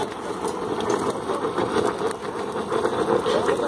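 Rail-welding preheating burner flame blowing into the mould around the rail joint: a steady, rough rushing noise with a fast flutter. This is the short pre-heating of the rail ends before the thermite weld is poured.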